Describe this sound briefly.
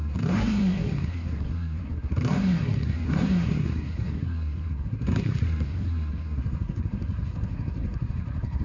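Honda CB500X's parallel-twin engine breathing through a Black Widow aftermarket exhaust.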